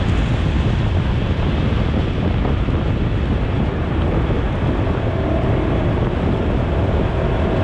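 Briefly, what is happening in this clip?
Steady running noise of a moving vehicle, a loud low rumble.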